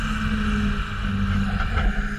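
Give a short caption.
1971 Thiokol snowcat's engine running steadily under way, a continuous low drone.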